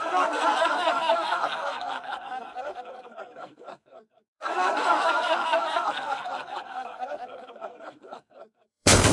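Someone laughing hard and on and on, starting with a rising cry, breaking off for a moment about halfway, then laughing again, as a man rides a playground zip wire. Near the end comes a loud, rushing burst of noise about a second long.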